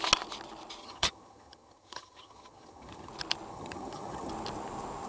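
Steady car cabin and road noise that fades down about two seconds in and swells back up, with a handful of sharp clicks scattered through it.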